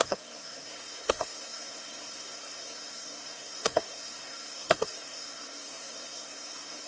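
Computer mouse button clicking four times over a faint steady hiss, each click a quick pair of ticks.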